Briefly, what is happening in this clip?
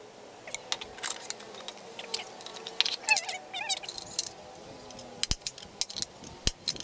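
Many short, irregular metallic clinks and rattles as the aluminium base plate and small metal parts of an electric rice cooker are handled.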